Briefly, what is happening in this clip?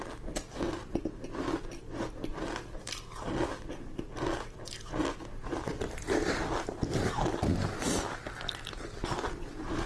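Matcha-dusted crushed ice being bitten and chewed right at a clip-on microphone: a dense, continuous run of sharp crunches and cracks, mouthful after mouthful.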